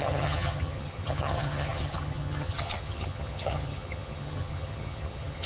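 Water splashing and sloshing in short bursts as a hooked fish is fought on a long pole rod in shallow water, over a low rumble of wind on the microphone.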